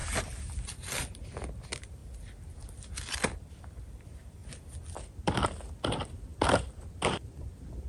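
Irregular crunching steps and handling on dry grass and stony ground. In the second half there are four louder crunches, about half a second apart.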